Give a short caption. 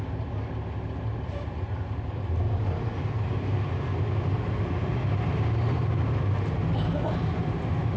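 Cummins ISL9 inline-six diesel engine of a NABI 40-SFW transit bus, heard from inside the bus with the HVAC off.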